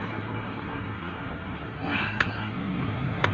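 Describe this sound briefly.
A few sharp metallic clicks from a ratchet wrench on the clutch adjuster inside a Freightliner's transmission bell housing, over a steady low background hum.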